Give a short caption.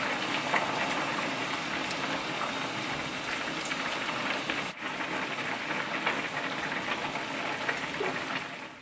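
Malatang broth boiling hard in a stainless steel pan.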